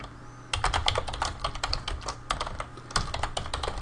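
Typing on a computer keyboard: after a short pause, a fast, uneven run of keystrokes starts under a second in and goes on.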